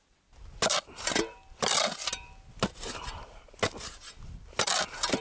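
A short shovel chopping and scraping into frozen ground, starting about half a second in: a hard strike every half second to second, some blows leaving a brief metallic ring. The digging is to free a buried iron conveyor sprocket from ground frozen solid.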